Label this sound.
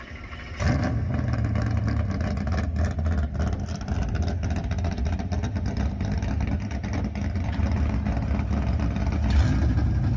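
car engine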